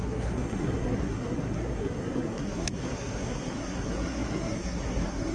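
Steady rushing of river water below a dam spillway, with a single sharp click about two and a half seconds in.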